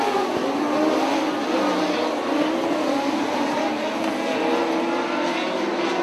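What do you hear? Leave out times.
A pack of Midwest Mod Lite dirt-track race cars running at speed, several engines overlapping and rising and falling in pitch as they race through the turns and down the straightaway.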